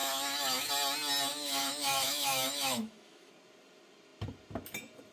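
Handheld power tool running against a piece of steel to clean its surface before welding, its pitch wavering as it is pressed on. It stops about two and a half seconds in, and a few short metal knocks follow about a second and a half later.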